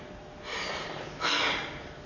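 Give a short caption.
A woman sobbing.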